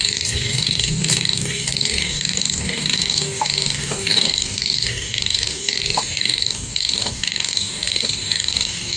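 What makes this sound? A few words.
frog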